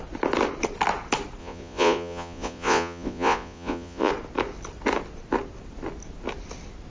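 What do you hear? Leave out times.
Close-up mouth sounds of eating wet Tavrida clay paste off the fingers: sticky chewing with sharp clicks and crunches.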